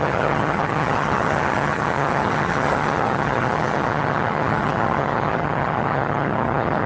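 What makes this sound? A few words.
jet airliner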